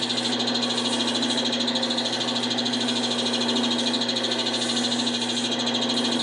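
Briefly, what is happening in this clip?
Wood lathe running with sandpaper held against a spinning spalted pecan bottle stopper blank: a steady sanding hiss over the lathe's motor hum.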